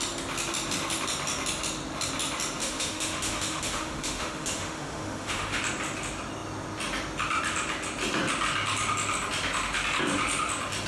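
Typing on a computer keyboard: quick, uneven runs of key clicks with short pauses.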